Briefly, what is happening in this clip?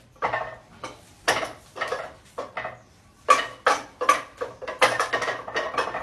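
Wing Chun wooden dummy knocked and clacked by a man's hands and forearms striking its wooden arms, in quick flurries of sharp hits.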